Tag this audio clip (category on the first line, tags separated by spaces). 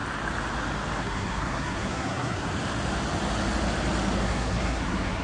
Soundscapes > Urban
bus public transportation